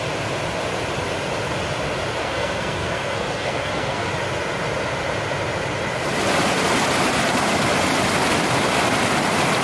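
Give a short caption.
Steady rush of a river pouring over a dam spillway and rapids.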